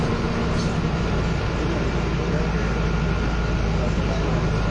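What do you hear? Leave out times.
City bus riding along, heard from inside the cabin: steady engine rumble and road noise.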